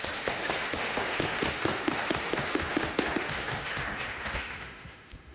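Audience applauding: the clapping swells right at the start, holds, and dies away near the end.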